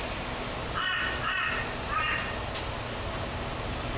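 Three short, faint bird calls, the first about a second in and each about half a second apart, over near-silent room tone.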